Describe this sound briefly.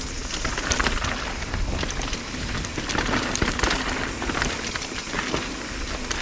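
Mountain bike descending a dirt trail: tyres crunching over dirt and stones and the bike rattling with constant small knocks, with a heavy wind rumble on the microphone.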